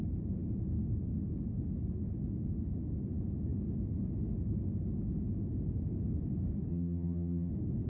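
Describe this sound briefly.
Airbus A321 heard from inside the cabin on its takeoff roll: jet engines at takeoff power with the rumble of the wheels on the runway. It is a steady, loud, low rumble.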